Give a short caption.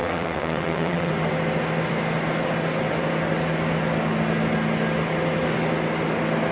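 Steady machine hum with a low droning tone over an even hiss, unchanging throughout.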